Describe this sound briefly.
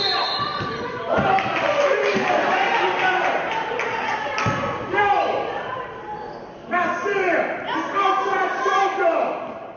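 A basketball bouncing on a gym's hardwood floor, with voices calling and shouting across the echoing hall during play.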